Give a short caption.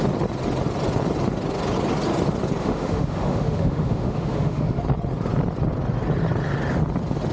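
Go-kart engine running at a nearly steady pitch, with heavy wind noise on the microphone.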